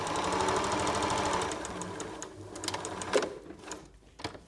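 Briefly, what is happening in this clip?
Janome electric sewing machine stitching a seam in short runs.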